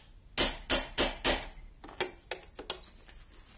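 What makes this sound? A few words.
hammer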